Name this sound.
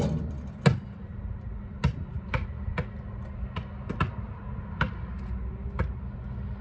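basketball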